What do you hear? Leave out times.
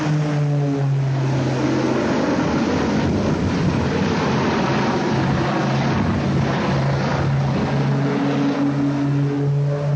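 Twin-engine propeller aircraft flying low overhead.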